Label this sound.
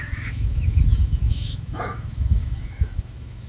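birds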